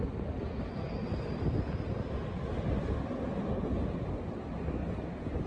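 Subway train pulling out of the station and running past along the platform, its wheels rumbling and clattering on the rails.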